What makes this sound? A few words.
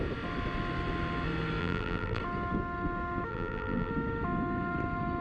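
police siren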